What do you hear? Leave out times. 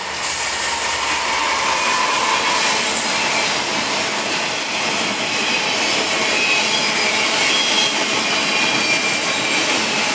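Norfolk Southern train passing close.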